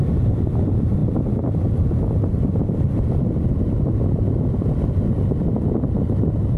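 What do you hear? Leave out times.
Steady wind rush buffeting the microphone of a camera on a motorcycle riding at speed, with the bike's engine running evenly underneath.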